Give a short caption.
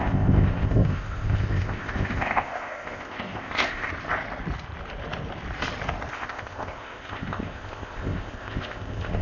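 Focus Jam e-mountain bike descending a gravel forest trail, heard through a GoPro Hero 7: steady wind buffeting the microphone over tyres on loose gravel, with a few sharp clatters from the bike over bumps.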